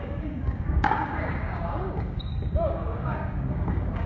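A single sharp pock of a plastic pickleball about a second in, ringing briefly in the hall, followed by a couple of short squeaks of court shoes on the hardwood floor.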